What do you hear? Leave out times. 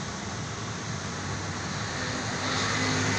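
Steady street traffic noise.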